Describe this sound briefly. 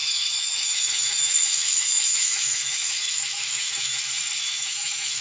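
LEGO Technic motor running steadily, turning plastic gears and a crank linkage that slides a computer mouse back and forth: a constant whir with a mechanical clatter of gears.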